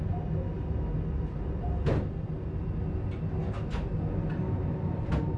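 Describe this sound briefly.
Vintage electric train running, heard from inside the driver's cab: a steady low rumble with occasional sharp clicks and knocks.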